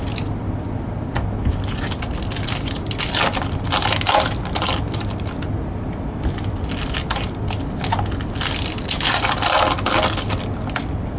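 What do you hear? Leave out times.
Foil trading-card pack wrappers crinkling and tearing open, with cards clicking and sliding against each other as they are flipped through by hand. A string of small irregular clicks runs throughout.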